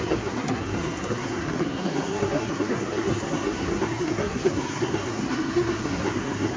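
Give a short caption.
Face mill with carbide inserts on a horizontal milling machine cutting the edge of a thick steel plate: a steady, rapid clatter of the inserts biting the metal.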